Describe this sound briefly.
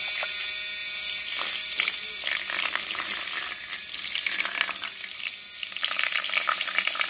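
Wet concrete slurry pouring and splashing from the hose of a small toy-scale pump into a mould, over the steady run of the pump.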